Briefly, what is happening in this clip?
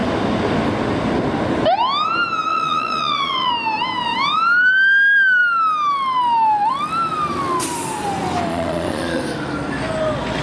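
FDNY fire engine's siren, running code 3 on a call.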